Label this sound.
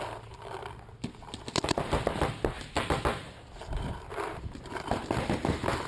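paintball marker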